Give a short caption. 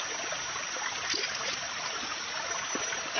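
Steady hissing wash like a running stream, with two thin high steady tones over it. About a dozen small sharp clicks scattered throughout, as wet raw squid are handled in a bamboo basket.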